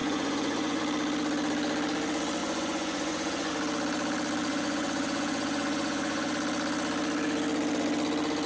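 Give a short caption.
Lister ST2 two-cylinder air-cooled diesel running with its rocker covers off, rough, with 'phlegm in her throat' after its fuel system was bled.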